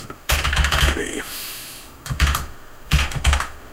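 Computer keyboard typing: scattered keystrokes in small clusters, with a sparser gap of about a second near the middle.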